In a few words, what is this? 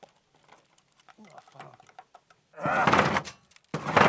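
scraper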